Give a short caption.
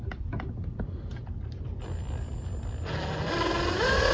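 Power drill boring into a broken soft steel thumb screw with a left-hand drill bit, run in reverse so the bit can catch and back the screw out. Faint clicks of handling come first.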